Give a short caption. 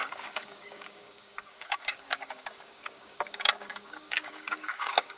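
Irregular clicks, taps and light metallic knocks of a screwdriver, screws and the sheet-metal case of a cassette deck being handled during reassembly.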